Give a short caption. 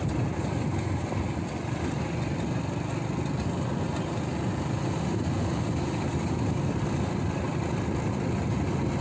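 Motorcycle engine running steadily as the bike rides along at an even pace, heard from the rider's seat.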